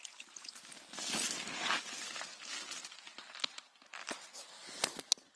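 Snow crunching and rustling as a freshly landed largemouth bass is handled on snow-covered ice, then a run of sharp short taps and clicks in the second half.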